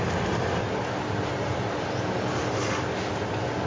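Steady fan-like whooshing noise with a faint low hum beneath it.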